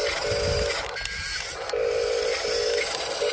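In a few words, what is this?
RC toy vehicle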